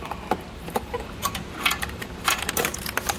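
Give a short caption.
Scattered plastic knocks, clicks and rattles as a plastic washer fluid reservoir with its long filler neck is worked out from behind a car's front bumper.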